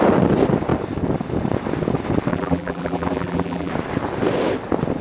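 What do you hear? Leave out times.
Wind rushing over a motorcycle-mounted camera's microphone while riding, with the motorcycle's engine running beneath it.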